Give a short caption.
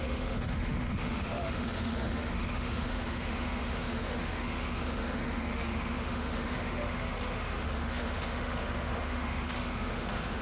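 Fire engine running at a fire scene: a steady low engine drone with a held hum over a broad hiss.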